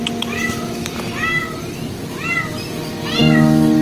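Cats meowing over and over, about one call a second, each call rising then falling in pitch. Three sharp clicks sound right at the start, and a steady low hum gets louder near the end.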